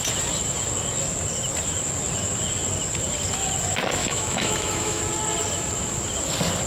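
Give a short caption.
Insects keep up a steady high-pitched drone.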